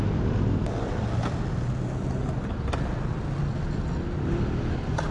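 City street traffic: cars going by with a steady rumble of engines and tyres, and a few light clicks.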